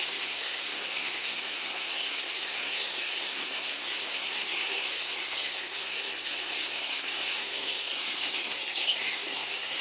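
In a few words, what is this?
running water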